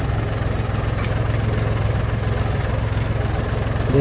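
Tractor diesel engine running steadily under load as it pulls a 20-disc harrow through the soil.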